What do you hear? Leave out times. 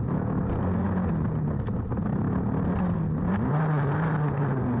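Several small race-machine engines of a youth 90 class racing together. They rev up and back down.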